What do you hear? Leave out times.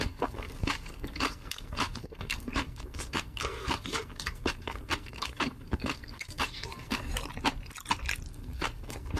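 Close-miked eating: jjapagetti black-bean noodles with spicy green onion kimchi slurped in and chewed wetly, with quick mouth smacks and clicks.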